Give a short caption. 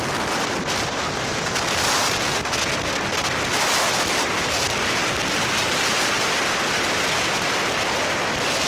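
Loud wind rushing over a phone microphone at a moving car's open window, with road and traffic noise underneath.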